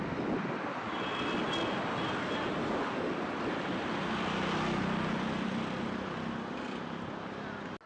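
Road traffic noise with a vehicle engine passing close. The hum swells to its loudest about halfway through, then eases off.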